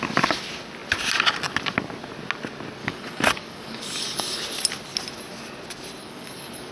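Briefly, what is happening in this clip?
Handling of a heavy metal ship's-wheel fidget spinner.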